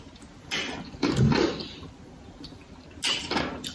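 Mostly quiet, with a few faint clicks and a short low mouth sound as someone drinks water from a plastic squeeze bottle.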